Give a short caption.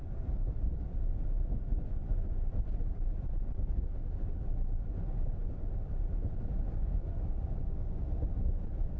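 Semi truck cruising on a highway, heard from inside the cab: a steady low engine drone mixed with tyre and road noise.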